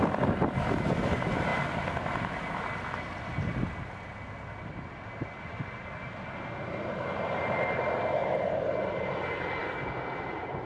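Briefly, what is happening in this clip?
Mi-2 helicopter heard from inside its cabin, its twin turboshaft engines and rotor running with a steady whine over a low drone.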